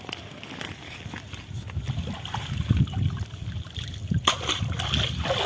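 Cast net being hauled out of shallow pond water, water sloshing and dripping off the mesh, with a single sharp click about four seconds in and the loudest splashing near the end.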